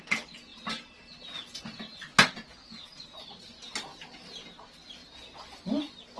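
Chickens clucking close by, with spoons and forks clinking on plates; a sharp clink about two seconds in, and a couple of louder clucks near the end.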